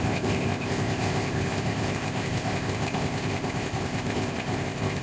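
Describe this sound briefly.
Large band sawmill running steadily, its blade sawing through a log as the carriage feeds it.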